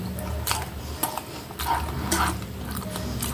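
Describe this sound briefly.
Close-miked chewing and mouth smacks of a person eating spaghetti, with many sharp wet clicks, over a low steady rumble.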